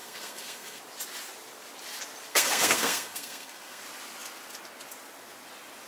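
Steady outdoor background noise with scattered light clicks, broken a little under two and a half seconds in by one sudden, loud rush of noise that lasts under a second.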